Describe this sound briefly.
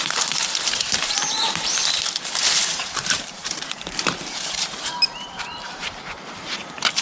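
Hand digging with a serrated digging knife: it scrapes and crunches through dry leaf litter and soil in quick irregular strokes.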